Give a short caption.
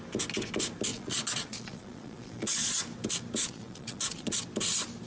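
Felt-tip permanent marker writing on card: short scratchy strokes in bursts.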